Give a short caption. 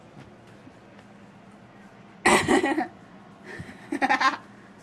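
A person laughing in two short, loud bursts.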